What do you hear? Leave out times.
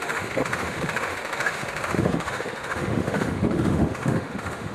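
Swaraj 735 FE tractor's three-cylinder diesel engine running steadily as the tractor drives slowly through a groundnut field.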